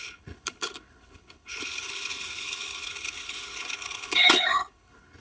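Small motor in a cat-paw coin bank toy whirring as its lid opens and shuts, with two sharp clicks about half a second in and a longer steady whir after that. Near the end comes one short, loud meow.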